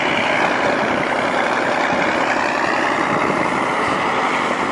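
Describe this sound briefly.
Heavy three-axle truck with a front-mounted rotary snowblower working through deep snow: a steady engine and machine noise.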